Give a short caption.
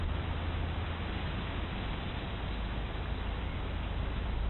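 Steady, even hiss of background noise with a low hum beneath it, and no distinct calls or knocks.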